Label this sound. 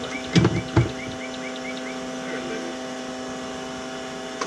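vacuum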